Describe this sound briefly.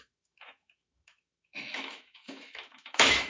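Small clicks and creaks of a snap-in vinyl glazing bead being pried loose from a window sash with a chisel.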